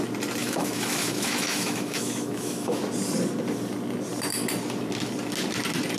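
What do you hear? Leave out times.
Light, irregular clicks and clatters of hard plastic toy pieces from a Battling Tops game, tapping on the plastic arena and the table.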